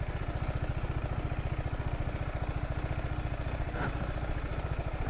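Motorcycle engine running steadily at low speed as the bike crawls over a rough, rocky dirt track.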